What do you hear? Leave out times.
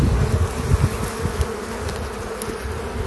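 Honeybees buzzing in a steady hum at a hive.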